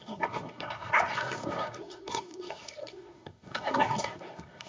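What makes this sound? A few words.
dog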